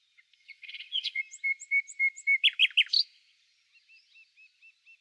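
Small songbird singing: a run of chirps and quickly repeated short notes, loudest about a half to two and a half seconds in, followed by a fainter series of short notes.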